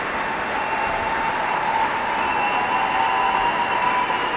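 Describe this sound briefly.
Concert audience applauding and cheering after an orchestral performance.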